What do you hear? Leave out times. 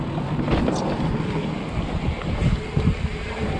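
Wind buffeting an action camera's microphone while riding a mountain bike, with rolling tyre and bike noise rising and falling unevenly.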